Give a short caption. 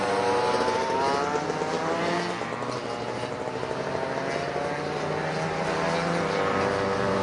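Racing scooter engines revving up and down as the scooters brake, corner and accelerate past, several engines overlapping with rising and falling pitch.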